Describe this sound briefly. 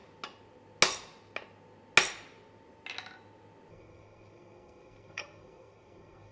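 Hand-forged steel hammer head knocked down against a steel swage block to drive and seat its wooden handle: a run of sharp metallic clanks with ringing.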